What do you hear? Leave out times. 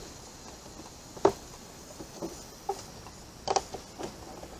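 Red PEX tubing being pressed and shifted by hand against a painted plywood panel: about half a dozen scattered soft knocks and rustles.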